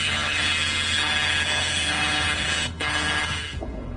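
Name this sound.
welder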